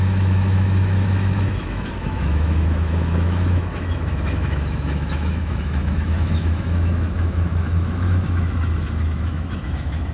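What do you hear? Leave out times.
Komatsu D68E crawler bulldozer working, its diesel engine running hard with a steady drone and the steel tracks clattering.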